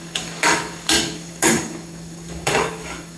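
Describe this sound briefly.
A metal spoon stirring sliced calabresa sausage in an aluminium frying pan, scraping and clinking against the pan in a series of separate knocks.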